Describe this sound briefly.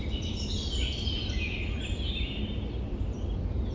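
Many small birds chirping and twittering over one another without a break, with a steady low rumble underneath.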